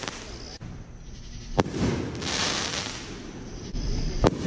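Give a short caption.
Consumer aerial fireworks bursting.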